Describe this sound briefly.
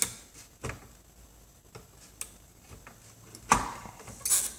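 Small clicks and scrapes of a soldering iron tip and needle-nose pliers against a circuit board as a faulty capacitor is desoldered and worked loose.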